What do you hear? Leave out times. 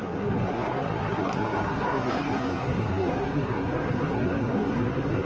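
Motorcycle engine running under way, heard from the rider's seat, with wind rush and road noise.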